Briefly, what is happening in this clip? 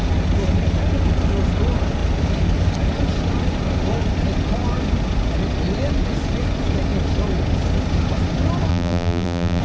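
Steady low engine rumble without change, with faint distant voices over it.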